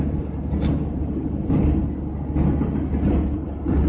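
Inside a moving car: the steady low rumble of engine and tyre noise while driving along a road.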